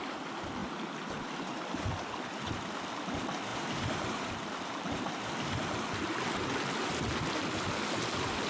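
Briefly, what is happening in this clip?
Rushing water of a fast-flowing creek, with wind buffeting the microphone in low, irregular gusts.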